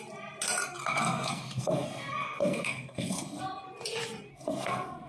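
A ladle knocking and clinking against a bowl in a series of irregular sharp strikes while stirring and working hot beetroot water into flour dough.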